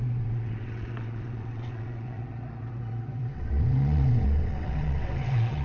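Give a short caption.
Jeep engine running under way, heard from inside the cabin as a steady low drone.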